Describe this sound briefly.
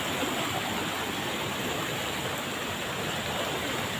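Steady rush of a small waterfall pouring into a pool, with shallow river rapids running over rocks close by.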